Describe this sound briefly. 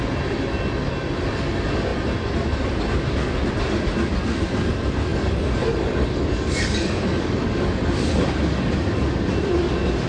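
BNSF manifest freight train passing at speed, its wheels rumbling and clattering steadily on the rails.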